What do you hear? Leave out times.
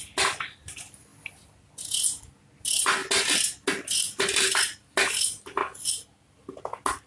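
Kitchen knife cutting a peeled raw potato into chunks, the blade tapping on the plate beneath in a string of short, irregular cuts.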